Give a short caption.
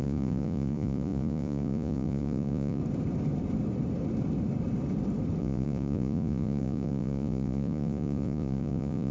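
Airbus A320 cabin noise over the wing: the jet engines' loud, steady rumble with a faint whine above it as the airliner moves along the runway for takeoff.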